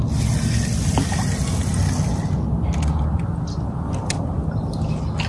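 Wind rumbling on the microphone, with a hiss for about two seconds near the start and a few light clicks later on from a spinning reel being worked.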